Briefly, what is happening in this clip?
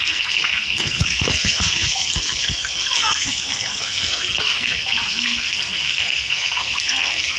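Small woodland stream trickling steadily over stones, a faint, even running-water hiss.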